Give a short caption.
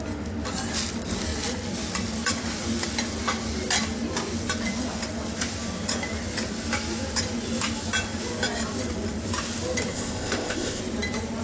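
Food sizzling on a steel teppanyaki griddle while metal spatulas scrape and tap against the plate in quick, irregular clicks.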